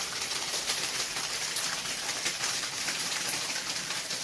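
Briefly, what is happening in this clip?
Steady rain falling outside the windows: an even hiss with a fine patter of drops striking the glass and sill.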